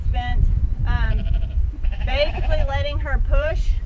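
A farm animal's wavering bleat about two seconds in, among other short pitched calls, over wind rumble on the microphone.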